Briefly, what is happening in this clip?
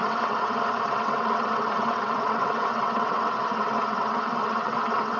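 Fidget spinner spinning freely on a tabletop.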